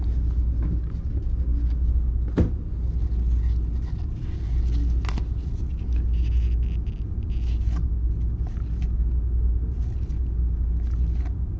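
Stack of trading cards being handled and flipped through in gloved hands: light rustles and soft clicks of card stock sliding against card, with a sharper click about 2.5 s in and again about 5.2 s in, over a steady low hum.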